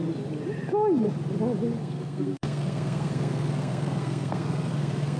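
A steady low hum like a distant engine, with a short falling voice sound about half a second in and a few faint clicks near the end.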